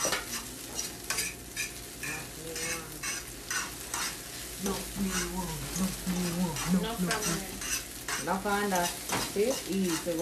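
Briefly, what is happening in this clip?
A spatula stirring and scraping scrambled eggs in a nonstick frying pan, with quick repeated scraping strokes over a light frying sizzle.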